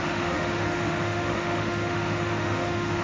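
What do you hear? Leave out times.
Dynapac F141C asphalt paver running steadily under load.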